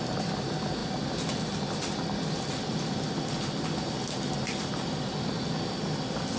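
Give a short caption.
Pot of soup at a rolling boil, bubbling steadily with a constant low hum.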